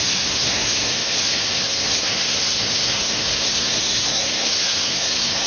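Water falling in thin streams down a rock-wall waterfall and splashing below, a steady, unbroken hiss.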